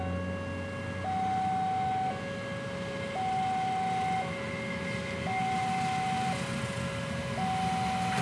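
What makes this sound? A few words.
train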